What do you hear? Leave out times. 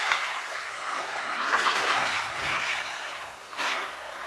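Sea water rushing and splashing, swelling and easing.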